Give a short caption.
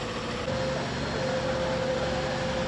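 Aerial ladder fire truck's engine running steadily.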